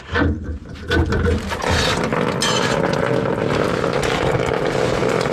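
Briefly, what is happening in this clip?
Scraping and small knocks as a tool pokes at a clogged fuel-tank drain.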